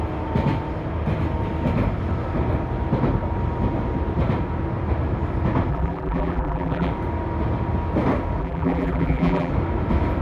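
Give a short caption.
Running sound of a Tobu 10000-series electric train car, MoHa 11201, under way between stations: the field-chopper-controlled DC compound-wound traction motors give a steady hum with a faint tone that rises slowly with speed, over the rumble of the wheels. The wheels click over rail joints many times at uneven spacing.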